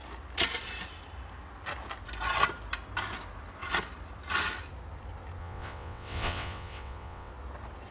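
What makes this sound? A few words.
shovel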